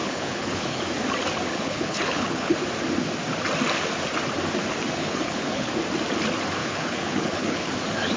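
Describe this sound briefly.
River water rushing over and around rocks, with intermittent splashing as a person wades and moves through the water.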